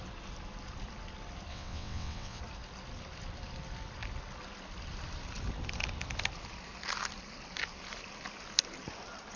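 Wind rumbling on the microphone, rising and falling, with a few short sharp clicks and taps in the second half.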